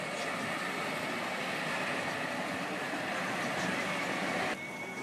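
Steady street noise, such as traffic and the sound of a standing crowd. It drops abruptly near the end, leaving a faint steady high tone.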